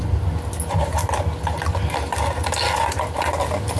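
Young Rottweiler licking and chewing curd and roti from a hand: a quick run of wet smacking and lapping clicks, over a steady low rumble.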